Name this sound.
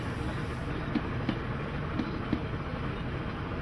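steam train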